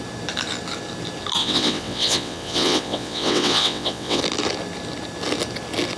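A child biting and chewing crunchy Doritos tortilla chips close to the microphone, a run of crisp crunches about once a second.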